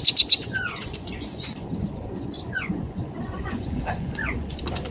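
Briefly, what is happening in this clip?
Caged scaly-breasted munia singing: four loud bursts of rapid clicking notes.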